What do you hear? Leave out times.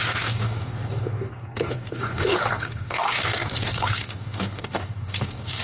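Liquid scooped with a plastic scoop from a bucket and poured into a plastic barrel of fermenting fish mash.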